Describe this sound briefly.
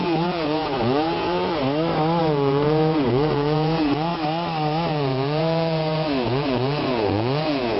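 Chainsaw cutting through the base of a large tree trunk at high revs.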